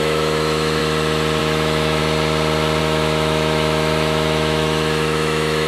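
DeWalt 20V cordless tire inflator running steadily with an even hum, pumping air into a low golf-cart tire.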